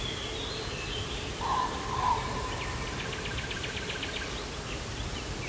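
Nightingale singing faintly: two low full notes about one and a half seconds in, then a fast, even rattle of about seven dry clicks a second lasting nearly two seconds, with short high notes before and after.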